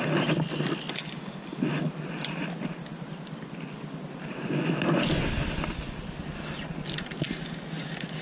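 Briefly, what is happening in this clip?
Handling noise from a baitcasting rod and reel: a few scattered faint clicks and rustles.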